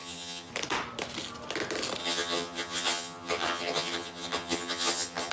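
Packing tape being peeled off a cardboard mailing box, crackling and tearing, with several sharp snaps as it pulls free.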